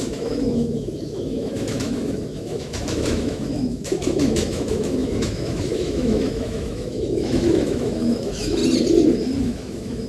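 Several domestic pigeons cooing, their low warbling coos overlapping without a break, with a few light clicks scattered through.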